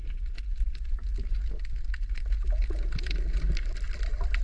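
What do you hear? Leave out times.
Underwater noise as picked up by a camera in its waterproof housing: a steady low rumble of water moving over the housing with rustling and scattered clicks, and a few sharp knocks of gear against the housing.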